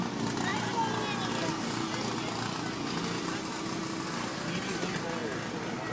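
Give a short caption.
A fire truck's engine running as it rolls slowly past, under the steady chatter of a roadside crowd.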